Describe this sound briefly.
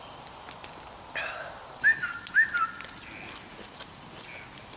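A fork clicking against a frying pan during eating.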